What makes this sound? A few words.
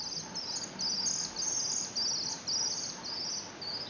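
animal calls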